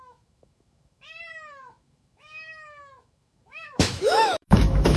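A cat meowing: three drawn-out meows about a second apart, each falling in pitch, then a short one. Near the end comes a sudden thump with a louder cry.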